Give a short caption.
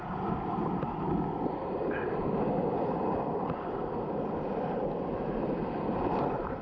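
Rushing whitewater churning around a slalom kayak, with splashes from the paddle blades as it strokes through the rapids.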